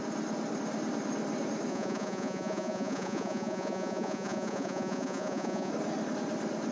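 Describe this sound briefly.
Stationary electric commuter train humming steadily at the platform, a mechanical whine made of several steady tones that holds an even level throughout.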